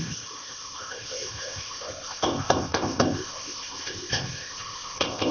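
Mung dal simmering in a steel pot with a steady hiss, while a slotted steel spoon clinks and scrapes against the pot, most of all about two and a half seconds in. Near the end a lid clatters onto the pot's rim.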